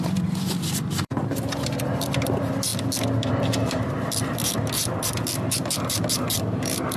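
Hand ratchet with a 14 mm socket clicking in quick irregular runs as the bolts on a mini excavator's track adjuster cover plate are turned loose. The clicking grows busier a couple of seconds in.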